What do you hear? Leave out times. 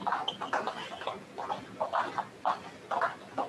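Jump ropes slapping a foam mat as several people skip rope.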